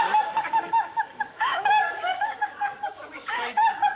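A person giggling in a high voice, a rapid run of short repeated laughs at a few a second, breaking off briefly about three seconds in and then starting again.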